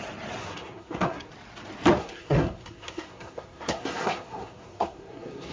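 Cardboard gift box being handled and opened: irregular knocks, thuds and cardboard rustling, loudest in two heavy thumps about half a second apart near the middle.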